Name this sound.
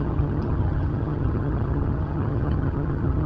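car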